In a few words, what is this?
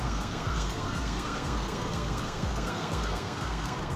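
siren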